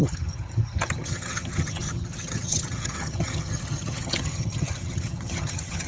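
Footsteps of a person walking slowly on concrete, heard as faint irregular taps over a low steady rumble of outdoor noise and mic handling. A single heavy thump right at the start is the loudest sound, with a sharp click about half a second in.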